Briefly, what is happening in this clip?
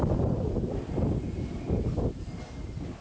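Wind buffeting the microphone.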